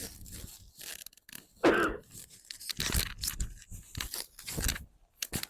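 Fabric rustling and brushing in irregular strokes as a new sweater is pulled on over the body, with a louder bump about two seconds in.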